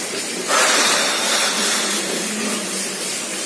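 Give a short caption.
Whiteboard eraser rubbing marker writing off a whiteboard: soft swishing strokes.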